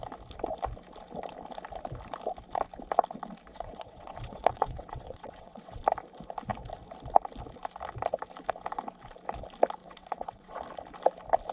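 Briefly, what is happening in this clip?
Muffled underwater sound of water moving and bubbling while snorkeling, with many scattered sharp clicks and crackles.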